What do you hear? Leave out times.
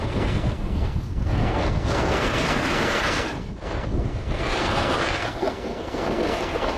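Wind buffeting the GoPro Max's microphone during a snowboard run, a steady heavy rumble.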